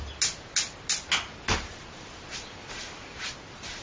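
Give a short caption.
A quick run of sharp clicks and knocks as the built-in oven's door is shut.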